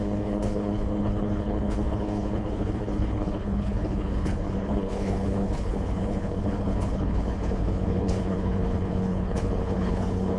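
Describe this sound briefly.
Suzuki GSX-R sport bike's engine running while the bike is ridden, heard from the rider's seat over steady wind rush.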